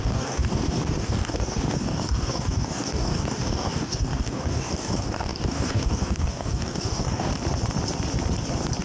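Dishwasher in its wash cycle, heard from inside the machine through a waterproof camera housing: water jets from the spray arms splash and patter against the racks and the housing in a steady, churning rush.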